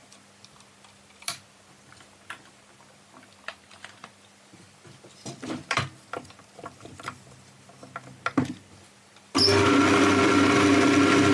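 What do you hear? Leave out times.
Metal clinks and knocks while a bar is clamped in a lathe's three-jaw chuck and a quick-change tool holder is fitted and tightened.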